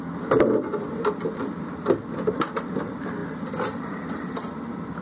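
Irregular clicks, taps and knocks as a plastic diesel heater fuel tank is handled and a small metal fitting is worked down a guide wire inside it toward the tank's hole.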